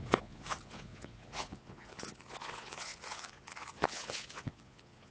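Aluminium foil crinkling and rustling as it is handled, with a few sharp clicks and taps.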